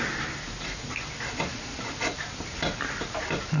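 A few faint, scattered clicks and light knocks from wooden parts being handled: a wooden peg being adjusted in its glued hole in a wooden strip.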